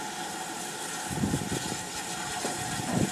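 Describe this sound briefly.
Ivatt Class 2MT 2-6-0 steam locomotive moving slowly past at close range: a steady hiss and rush of steam with wheels clicking over the rail joints.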